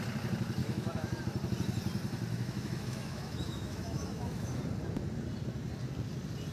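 A motorcycle engine running close by while riding along the street, with a fast, even low pulsing over the hum of surrounding traffic.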